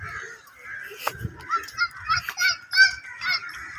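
Birds calling: a run of about seven short, sharp calls from about a second in to near the end, over a steady background of bird chatter.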